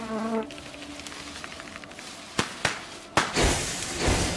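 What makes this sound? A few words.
buzzing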